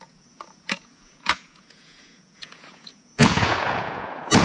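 A 12 gauge Rossi coach gun double-barrel shotgun fires two shots about a second apart, one barrel and then the other, with full-power birdshot loads. Each report rings out in a long fading echo. A few light clicks come before the shots.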